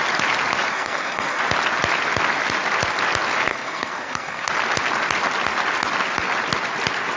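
Audience applauding, with a few nearby claps standing out about three times a second over the general clapping.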